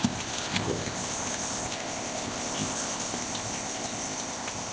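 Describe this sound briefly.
Water spraying steadily onto a car body during a wash, a continuous hiss.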